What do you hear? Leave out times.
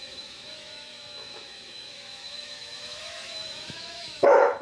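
Blade Nano QX micro quadcopter's motors whining steadily, the pitch wavering as it hovers and moves.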